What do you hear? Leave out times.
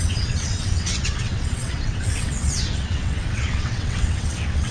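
Small birds chirping in short, scattered calls throughout, over a steady low rumble.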